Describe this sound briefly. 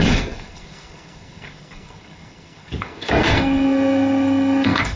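Hydraulic motorcycle lift: a sharp metallic clunk.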